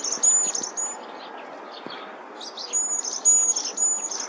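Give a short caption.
Varied tit singing.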